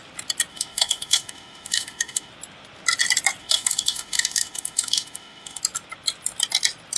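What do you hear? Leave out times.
Raindrops striking a hard surface close by.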